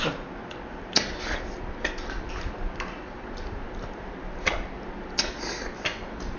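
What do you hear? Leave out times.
Snail curry being eaten by hand.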